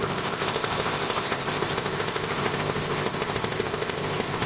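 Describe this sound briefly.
DeWalt gas-engine air compressor running loud: its Honda 390 cc engine runs steadily while the two-cylinder pump compresses air with a steady rhythmic knock, which the owner takes to be just the two cylinders compressing, not a fault.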